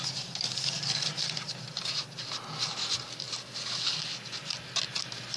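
Paper and cardstock being handled: faint, scattered ticks and short rustles as handmade envelope-book pages are moved.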